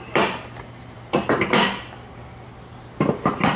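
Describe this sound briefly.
Hard plastic filler plunger heads clacking and knocking against a stainless steel cleaning cart and against each other as they are hung on its pins, in irregular clusters of sharp knocks, over a low steady hum.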